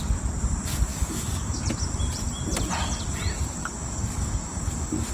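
Insects droning steadily on one high note, with a few short high chirps near the middle, over a faint low rumble.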